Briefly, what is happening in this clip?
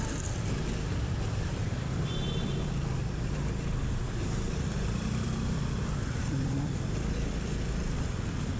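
Steady low rumble of road traffic heard from a motorcycle: the riding motorcycle's engine together with the scooters, motorcycles, cars and vans idling and creeping around it in congested city traffic.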